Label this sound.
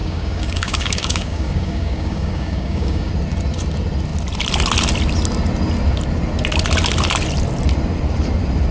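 bird bathing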